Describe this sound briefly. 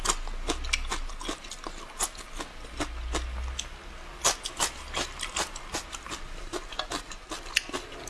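Close-miked mukbang eating sounds: chewing, sucking and biting on spicy-sauce shrimp, a steady run of wet clicks and smacks.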